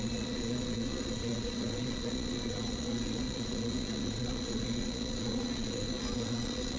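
CNC metal spinning lathe running as its roller forms a metal disc on the mandrel: a steady machine hum with a few constant whining tones and a low rumble that pulses at an even pace.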